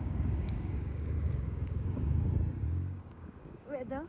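Road traffic on a busy street: a loud low rumble of passing vehicles that drops away sharply about three seconds in.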